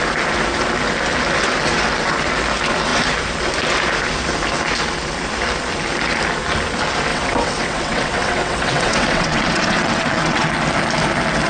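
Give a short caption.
Spicy red rice-cake sauce simmering and bubbling in a pan.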